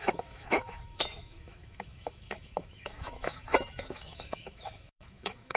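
Steel spatula scraping and tapping against a metal wok while gram flour is stirred and dry-roasted. The sound is a run of short, irregular clicks and scrapes.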